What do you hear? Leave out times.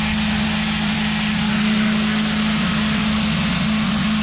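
Pressure washer running steadily: the hiss of the high-pressure water jet striking block paving over a constant low hum from the machine.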